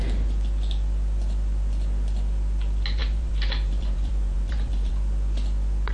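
A few scattered clicks of a computer mouse and keyboard, heard over a steady low electrical hum.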